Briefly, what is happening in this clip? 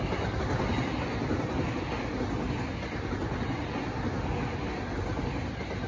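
Electric commuter trains of the JR Chūō–Sōbu local line passing close by, wheels clattering over the rail joints.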